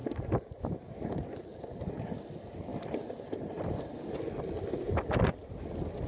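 Longboard wheels rolling over rough asphalt: a steady, uneven rumble with wind buffeting the microphone and several knocks, the loudest about five seconds in.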